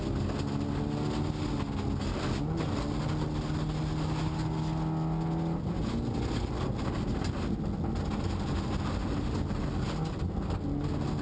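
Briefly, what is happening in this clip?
Rally car engine heard from inside the cabin at speed, its pitch climbing again and again and dropping back at each gear change, over loud tyre and road noise.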